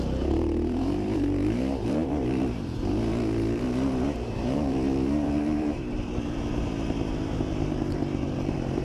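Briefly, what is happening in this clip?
Dirt bike engine running hard, heard close up from the bike itself, its revs rising and falling continually with the throttle.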